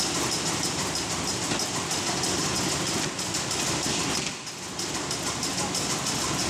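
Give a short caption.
Workshop machinery on a lighter-valve assembly line, running with a dense, fast rattling and clicking.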